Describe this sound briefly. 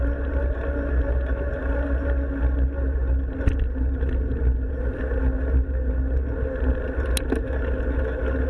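A mountain bike riding fast, with a steady hum over a low rumble of wind and vibration.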